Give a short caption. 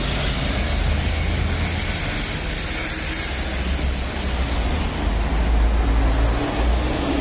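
City road traffic: cars and vans passing on a busy street, a continuous noise with a strong deep rumble.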